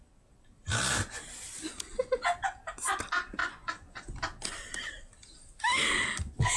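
A girl's stifled laughter: a sharp burst of breath about half a second in, a run of quick breathy giggles, then two high squealing laughs near the end.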